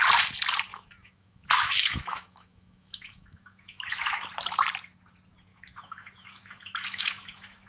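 Shallow, muddy pond water sloshing and splashing in about four short bursts as a person wades through it and reaches into it with their hands.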